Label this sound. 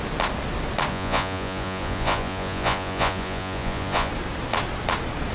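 pink noise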